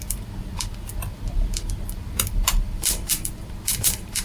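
Metal tweezers clicking and tapping on a circuit board as a large MOSFET is plucked off, its solder melted by a solder pot. Scattered sharp clicks, sparse at first, then coming thick and fast from about three seconds in.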